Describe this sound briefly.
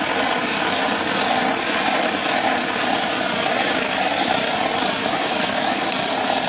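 Brass pressure blowlamp burning steadily, a continuous rushing flame noise that holds an even level, as it heats heat-shrink tubing on a cable termination.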